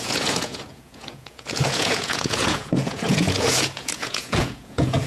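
Plastic garment bag crinkling and rustling as it is handled and lifted out of a cardboard box, in uneven spurts with a pause about half a second in and a couple of sharp taps later on.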